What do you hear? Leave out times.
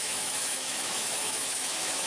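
Industrial log lathe turning a log round: a steady mechanical rattle with a high hiss of the cutter shaving wood.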